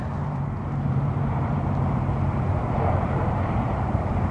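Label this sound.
ambient noise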